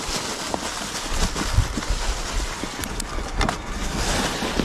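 Wind rushing over the microphone of a camera on a moving mountain bike, with low buffeting that sets in about a second in and a few sharp ticks near the middle.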